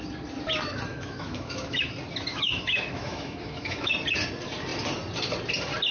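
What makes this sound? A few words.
pet bird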